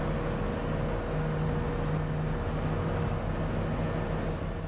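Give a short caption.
Heavy diesel engines running: a semi-trailer truck and construction machinery such as a wheel loader, with road traffic.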